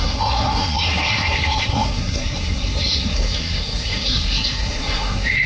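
Outdoor ambience: a steady low rumble with a few faint, scattered bird chirps.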